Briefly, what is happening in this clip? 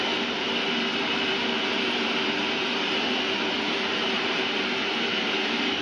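A motor-driven machine running steadily: an even whir with a constant hum that does not change.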